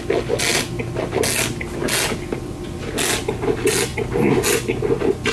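A wine taster slurping a mouthful of red wine, drawing air through it in short airy slurps, about seven of them, to aerate it on the palate.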